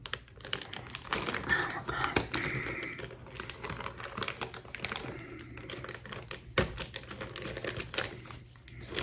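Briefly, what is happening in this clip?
Plastic instrument packaging crinkling and rustling as it is handled.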